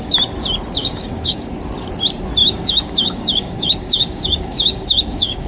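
Duckling peeping over and over: short high peeps, about three to four a second, keeping up a steady rhythm.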